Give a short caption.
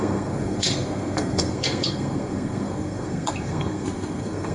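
Wire whisk stirring a thin batter in a glass mixing bowl: soft wet stirring.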